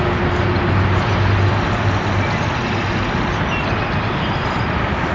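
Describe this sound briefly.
Outdoor park ambience: a steady background rush.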